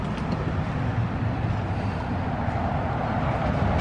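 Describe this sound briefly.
City street traffic: cars and trucks driving past close by.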